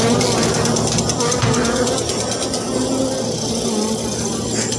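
Italian honey bees buzzing in a steady, slightly wavering hum as they cover a brood frame lifted from an open hive and fly close by, with a single short knock about one and a half seconds in.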